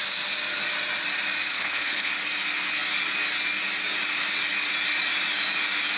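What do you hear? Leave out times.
Air plasma cutter torch cutting through a steel sheet: a steady, loud hiss of the arc and air jet, with a faint steady hum underneath.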